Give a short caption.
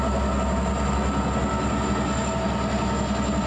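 A Norfolk Southern freight train led by a GE Dash 9-40CW diesel locomotive approaches and passes a grade crossing.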